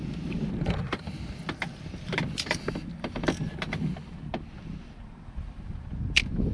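Low rumble of wind buffeting the microphone, with scattered sharp clicks and taps from handling the spinning rod and reel.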